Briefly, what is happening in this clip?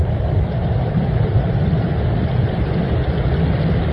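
Electroacoustic soundscape of dense, unpitched noise.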